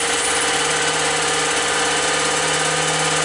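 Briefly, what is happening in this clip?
Old 8mm film projector running steadily: an even motor hum under the constant mechanical chatter of the film-advance mechanism.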